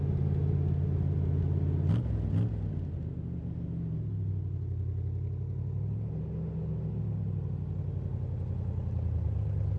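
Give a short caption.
A 1966 Chevrolet Corvette's V8 running through its side exhaust pipes, idling steadily.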